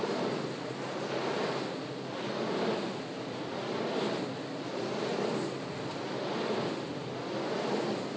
Bouin, France - Wind turbine Back
Prise de son depuis l'arrière de l'éolienne cette fois.
Back of a Spinning wind turbine.
/zoom h4n intern xy mic